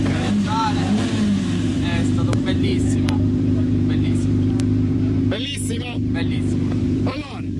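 Car engine idling steadily at a constant pitch close by, with voices talking over it; the engine note dips briefly and recovers a little before the end.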